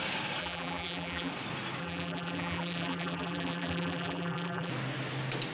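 Car engine running steadily, with one sharp click about five seconds in.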